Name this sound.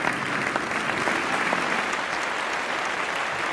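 applause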